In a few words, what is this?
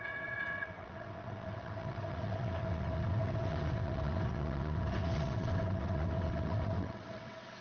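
freight train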